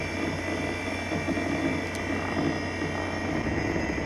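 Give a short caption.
HP 712/60 workstation running as it boots: its original early-to-mid-90s SCSI hard drive and cooling fan make a steady whir with a high whine. The drive is noisy enough that the owner expects it not to last long.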